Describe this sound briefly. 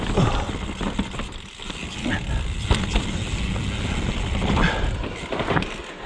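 Mountain bike running down a dirt trail: tyres rolling over the ground and the bike clattering and rattling over bumps, with wind rushing over the action camera's microphone.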